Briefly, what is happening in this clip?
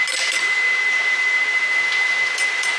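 Dishes and metal utensils clattering and clinking in dense, irregular strikes.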